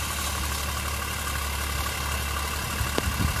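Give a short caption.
Deutz-Fahr tractor's diesel engine running steadily with a deep, even drone.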